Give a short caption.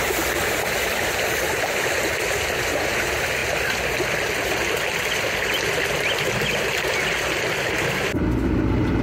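Steady rush of a creek's flowing water.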